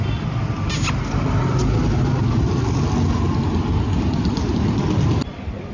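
Street traffic noise: a steady low rumble of passing vehicles that swells about half a second in and cuts off suddenly shortly before the end.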